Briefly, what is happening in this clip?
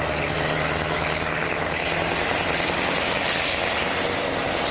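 Scania V8 truck engines running and pulling away. The engine note steps up and down several times as the trucks rev and change gear.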